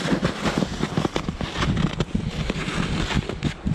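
Wind buffeting the camera microphone: a low rumble broken by dense, irregular crackles.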